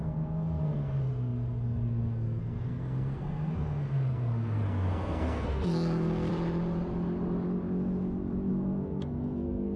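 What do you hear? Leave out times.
Track-day cars running flat out down the main straight past the pit wall. Their engine notes drop in pitch as each car goes by.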